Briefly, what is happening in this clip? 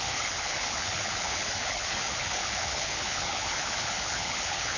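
Fountain water jets splashing into a basin.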